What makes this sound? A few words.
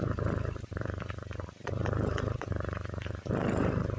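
cat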